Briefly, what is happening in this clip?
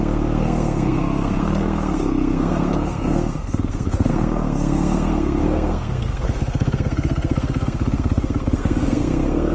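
2021 Yamaha YZ250F's 250cc single-cylinder four-stroke engine being ridden through technical hard-enduro terrain. The revs rise and fall constantly, with many short drops off the throttle.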